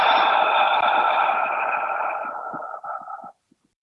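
A long audible breath out through the mouth, lasting about three and a half seconds. It is the exhale of a 'bunny breath' yoga breathing round, which follows three short sniffs in through the nose. It starts strongly, fades a little, and cuts off suddenly.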